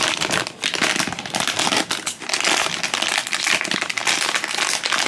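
Foil blind-bag packet crinkling and crumpling as it is squeezed and worked in the hands, a dense run of irregular crackles.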